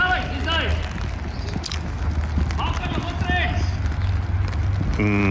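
Shouts and calls from players and onlookers at a youth football match, coming in short bursts over a steady low hum, with a single sharp knock about one and a half seconds in. A louder voice close by starts near the end.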